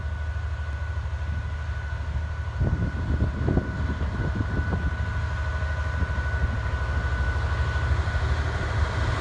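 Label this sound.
diesel locomotive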